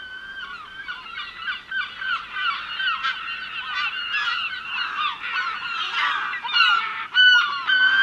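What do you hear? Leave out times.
A flock of birds calling.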